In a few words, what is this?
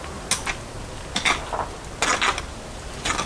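shovel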